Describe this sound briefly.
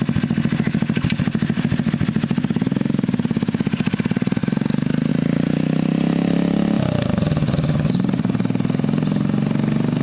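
Small 50 cc chopper minibike engine running as the bike rides off, its pitch rising and falling with the throttle.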